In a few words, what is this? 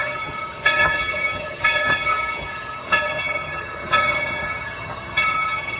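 locomotive bell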